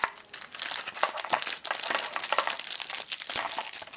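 Thin clear plastic packaging, a small bag and a blister tray, crinkling and crackling as it is handled, with many small irregular clicks.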